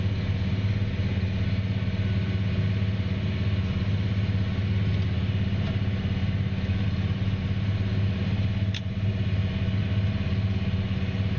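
John Deere combine running at full throttle while its pickup header feeds a barley swath into the machine for threshing: a loud, steady drone with a strong low hum, heard from the cab. A single brief click about eight and a half seconds in.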